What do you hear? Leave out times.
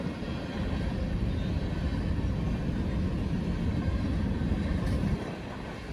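Freight train cars rolling past, their wheels clicking and clacking steadily over the rails.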